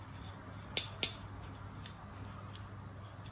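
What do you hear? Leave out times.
A toy mini cabin and its packaging being handled by hand.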